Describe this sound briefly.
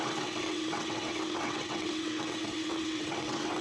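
Electric hand mixer running at a steady speed, its wire beaters whipping butter, sugar and egg batter in a metal bowl, with scattered light clicks.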